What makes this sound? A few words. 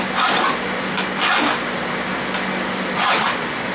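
file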